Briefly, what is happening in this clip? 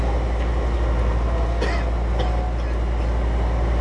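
Steady low rumble and hum inside a Keihan 1000 series electric train car.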